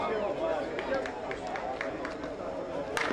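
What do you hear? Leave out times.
A softball bat hitting a pitched ball.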